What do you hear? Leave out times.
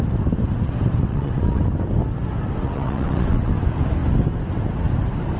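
City street traffic: vehicle engines running close by.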